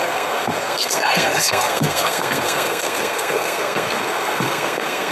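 A person whispering a few hushed words at the start and again from about one to one and a half seconds in, with scattered soft clicks and taps around them. A faint steady high tone comes in near the end.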